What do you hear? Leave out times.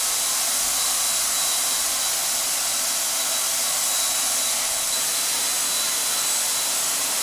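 Hose-fed electric paint sprayer running steadily while spraying thin paint: a continuous hiss of air and paint mist over a steady motor whine.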